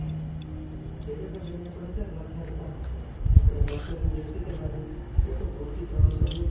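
A cricket chirping steadily in quick, even pulses, about seven a second. Dull knocks and rustles of handling come about three and a half seconds in and again near the end.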